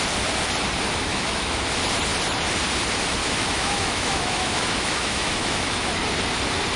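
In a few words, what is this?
waterfall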